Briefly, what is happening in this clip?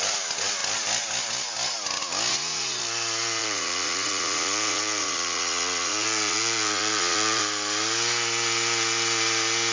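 Husqvarna 235 two-stroke chainsaw running after a cold start.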